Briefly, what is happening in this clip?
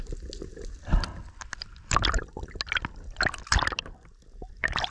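Water heard through an underwater camera: gurgling and bubbling.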